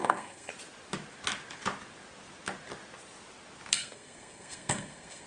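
Light plastic knocks and clicks of a Medion Akoya E1210 netbook's case being handled, turned over and set down: about ten short, irregularly spaced taps.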